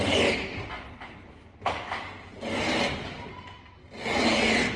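Utility knife blade scraping and cutting along the edge of a gypsum board overhead: three rasping strokes, each under a second long, with a sharp click just before the second stroke.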